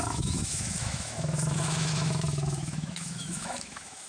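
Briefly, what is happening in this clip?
Lionesses growling and snarling as they feed on a buffalo carcass, the threat sounds of big cats guarding and squabbling over a kill. Several drawn-out growls come in waves, broken by three sharp, louder snarls.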